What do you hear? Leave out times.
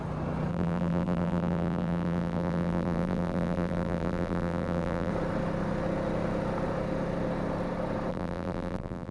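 Honda Rubicon ATV's single-cylinder four-stroke engine running steadily as the quad is ridden, with tyre and wind noise.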